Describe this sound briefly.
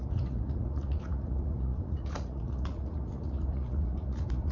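A puppy chewing a green vegetable pod.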